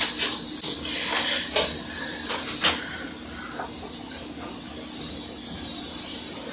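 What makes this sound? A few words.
microwave handling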